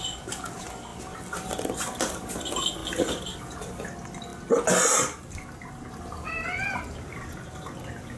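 A single short cough about five seconds in, the loudest sound. Around it are faint scattered clicks, and about a second and a half later a brief high wavering chirp.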